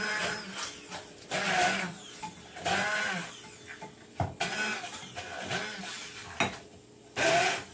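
Sphynx kittens purring close to the microphone, broken by several short loud bursts of rustling as they shift against the bedding and the phone.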